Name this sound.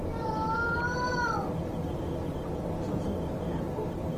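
animal call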